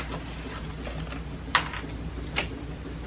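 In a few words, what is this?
cat toy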